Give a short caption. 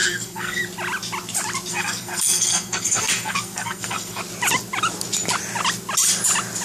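Guinea pig making soft, short squeaks amid scattered clicks and rustling.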